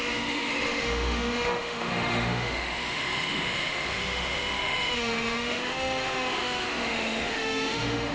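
Vibe 90 radio-controlled model helicopter flying overhead, its engine and rotor whine wavering up and down in pitch as it manoeuvres.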